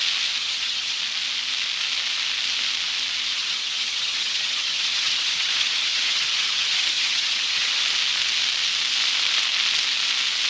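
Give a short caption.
Steady hissing road noise of a vehicle driving on a gravel highway.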